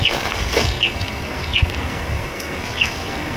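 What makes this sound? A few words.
bird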